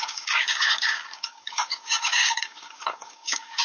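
Light, scattered clicks and rustles of a small cardboard box of Scotch adhesive dots being handled.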